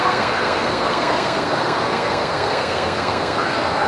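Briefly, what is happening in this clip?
Calm sea washing and lapping in a steady hiss of small surf.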